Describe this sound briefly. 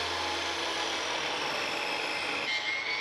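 Table saw running at full speed with a steady high whine as a board is fed toward the blade to be ripped.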